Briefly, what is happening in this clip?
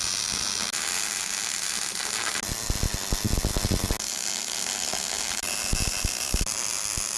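Electric arc welding on a steel bucket: a steady crackling hiss of the arc with scattered pops, its tone shifting abruptly several times.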